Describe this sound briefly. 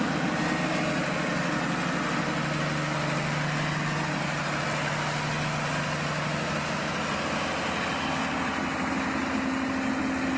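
New Holland TM140 tractor running at working revs, driving a Shelbourne reach-arm flail cutter whose spinning head is cutting verge grass.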